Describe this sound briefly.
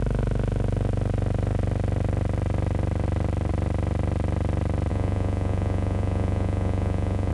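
Early piston-engined helicopter running in a steady low drone.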